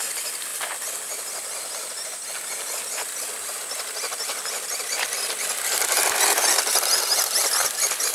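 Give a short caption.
Tamiya Grasshopper RC buggy driving on loose gravel: its brushed electric motor and gears whine and its tyres hiss over the grit.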